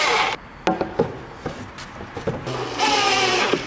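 Cordless drill driving screws into plywood, with the bit grinding through the wood. One run ends about half a second in and another comes about three seconds in, with a few knocks in between.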